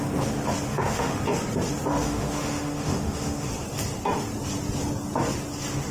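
Wooden spatula scraping and knocking in a non-stick kadai as whole spices and dried red chillies are stirred while they roast, in short irregular strokes about once or twice a second, over a faint steady hum.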